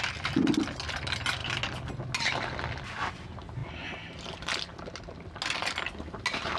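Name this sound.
snail shells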